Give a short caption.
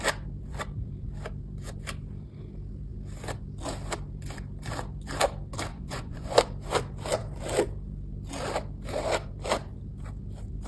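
Metal palette knife scraping and spreading thick texture paste across a canvas in short, repeated strokes, coming in bursts with brief pauses between them.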